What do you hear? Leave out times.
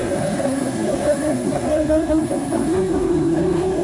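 Traction motors of a CPTM Série 1700 electric multiple unit whining over the train's running rumble.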